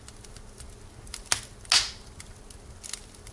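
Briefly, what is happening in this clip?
Wood fire burning in a fireplace: sharp crackles and pops from the logs at irregular intervals.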